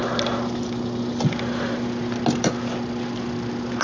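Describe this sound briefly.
Wire potato masher crushing grapes in a stainless steel bowl.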